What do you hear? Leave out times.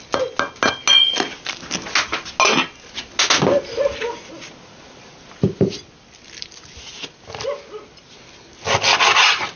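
Kitchen handling sounds: scattered clinks and knocks of a metal bowl, enamel mug and kitchen knife being set down and handled.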